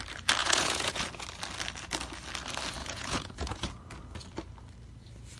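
Plastic zipper bag crinkling as an action figure is pulled out of it. The crackling starts about half a second in, is loudest for the next couple of seconds and dies away after about four seconds.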